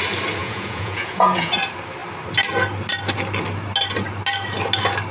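Water poured into a hot pressure cooker of fried masoor dal and onion, sizzling and fading out in the first moments. Then a spoon scraping and clicking against the cooker as the dal is stirred with the water.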